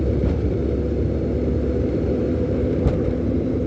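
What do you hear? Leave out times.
Steady low rumble of a car on the move, heard from inside the cabin: engine and tyre noise.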